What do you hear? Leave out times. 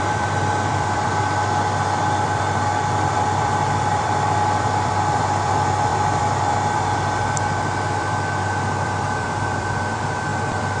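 BGA rework station's hot-air heaters and blowers running steadily while heating the graphics card's GPU, a constant whirring rush with a low hum and a high steady whine.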